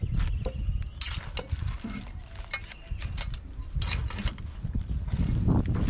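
A metal spoon clinking and scraping against a metal pot as cooked crabs are tossed and stirred, the shells clattering in irregular knocks. A steady low rumble runs underneath.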